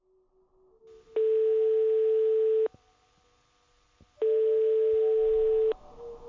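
Telephone ringback tone of an outgoing call: three long, steady beeps, each about a second and a half, with short gaps between them.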